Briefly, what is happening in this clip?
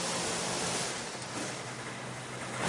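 Veer Advance-812 TMT wire straightening and cutting machine running with a steady, loud rushing noise over a low hum.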